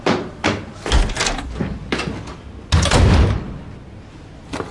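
Footsteps on hard stairs, then about three seconds in a door slams shut with one heavy thud.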